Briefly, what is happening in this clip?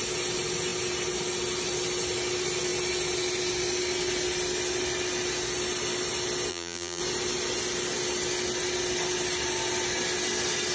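2011 Trident TR 45E CNC drilling and tapping center running quietly, a steady hum and whir with one constant tone.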